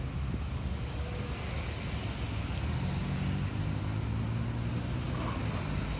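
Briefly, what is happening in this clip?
Busy city road traffic heard from the sidewalk: cars, motorbikes and heavier vehicles running past with a steady roadway hum.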